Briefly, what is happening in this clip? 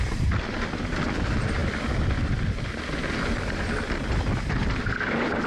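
Wind buffeting the microphone of a mountain biker's action camera.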